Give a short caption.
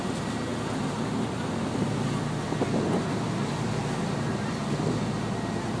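Boat engine running steadily under way, with a constant rush of wind and water.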